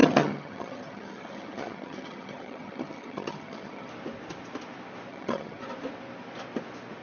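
Hands working inside a microwave oven's metal cavity, fitting a replacement waveguide cover and its clamp: a loud clatter just under half a second in, then scattered light knocks and clicks, over a faint steady hum.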